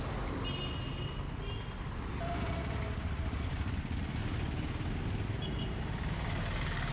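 Road traffic passing close by: cars, motorcycles and a light truck, a steady rumble of engines and tyres.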